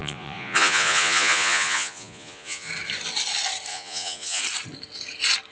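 Fingers scraping and crumbling thick freezer frost, a dense crackling burst about a second in, then irregular crunches of the frost being bitten and chewed.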